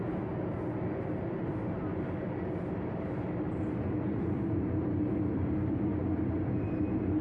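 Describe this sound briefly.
MTR Tsuen Wan line M-Train heard from inside the carriage while running: a steady, loud rumble of wheels on rail and traction motor hum with no change in pitch.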